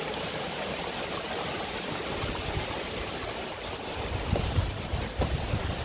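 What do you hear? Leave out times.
Steady rush of falling water at Lulumahu Falls.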